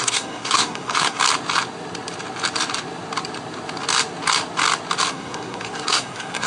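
Shengshou 5x5x5 speed cube being turned by hand: its plastic layers click and clack in quick, irregular runs of a few turns a second, with short pauses. The cube is factory-lubricated and turns loosely.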